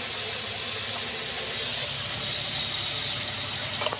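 Vegetables frying in a kadai on a gas-cylinder burner, a steady sizzle and hiss over a low steady hum.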